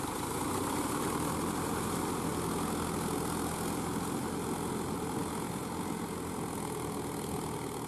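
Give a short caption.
Mahindra 575 Yuvo tractor's four-cylinder diesel engine running steadily under load while pulling a rotavator through flooded paddy mud, the blades churning the wet soil.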